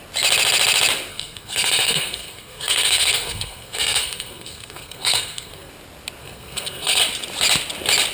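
Airsoft electric gun firing full-auto: three rapid bursts of about half a second each in the first few seconds, then single shots and short bursts.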